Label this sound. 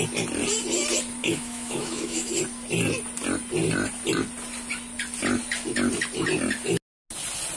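pig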